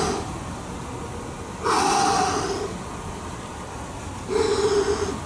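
A person's forceful breaths out, three of them about two and a half seconds apart, then a single sharp click near the end.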